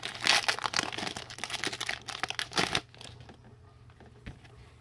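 Foil trading-card pack wrapper crinkling and tearing as it is pulled open by hand. It stops about three seconds in, leaving only faint handling noise and a small click.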